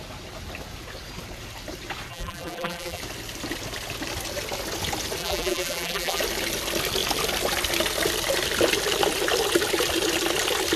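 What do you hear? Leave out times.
Small rock-garden waterfall trickling and splashing over mossy stone ledges into a shallow pool.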